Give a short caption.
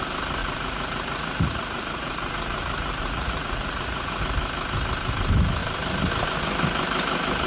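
Wind buffeting the microphone in low gusty rumbles, with a few sharp knocks as the sit-on-top kayak's hull is turned over and set down on its wheeled trolley.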